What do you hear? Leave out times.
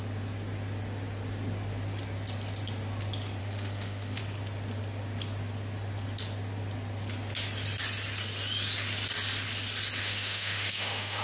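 Pull-back toy battle cars: a few sharp clicks.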